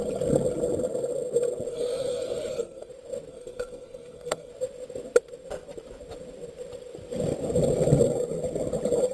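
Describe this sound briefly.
Muffled underwater sounds of a diver breathing on a closed-circuit rebreather: two long breaths, with a few sharp clicks in the quiet stretch between them.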